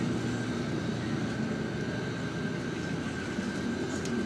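Steady engine and road noise inside a moving bus, with a faint, steady high whine.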